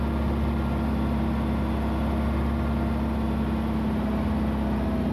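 Old compact tractor's engine running steadily at a constant speed.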